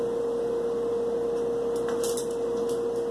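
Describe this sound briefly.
A steady electrical hum holding one tone, with a few faint light clicks.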